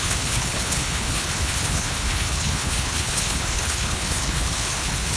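Cat chewing and crunching a whole raw river fish, bones and all, in irregular crackly clicks.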